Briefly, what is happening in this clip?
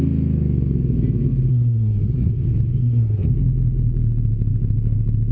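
Ford F-150 Raptor's 6.2L V8 through a B&B Performance catback exhaust, heard right at the twin tailpipes as the truck drives.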